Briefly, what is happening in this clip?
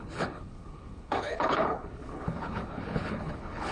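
Cardboard box being handled and opened by hand.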